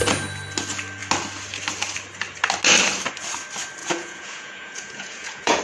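Plastic mixer-grinder jar being handled and fitted onto its grinder base: a few scattered clicks and knocks, the loudest about three seconds in.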